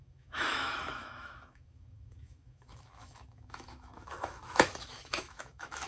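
Small cardboard blind box being pulled open by hand: scattered rustles and scrapes, with one sharp snap of the flap about four and a half seconds in. About half a second in there is a short rush of noise that fades over a second.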